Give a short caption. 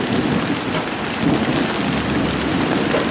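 Steady rain falling on garden foliage.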